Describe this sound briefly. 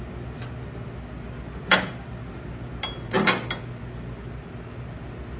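Metal clinks from the John Deere 110's mower-deck mounting pin and its retaining hardware being secured.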